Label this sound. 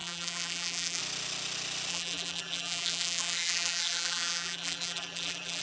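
miter saw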